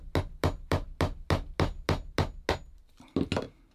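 Small shoemaker's hammer tapping a lemonwood peg into a leather shoe sole: about ten quick, even strikes, some three a second, that stop near the end of the third second once the peg is driven down. A few softer knocks and rubs follow as the hammer is put down.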